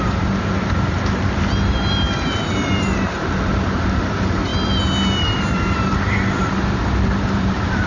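Calico kitten meowing: two long, high meows that slide downward, about three seconds apart, over a steady low hum.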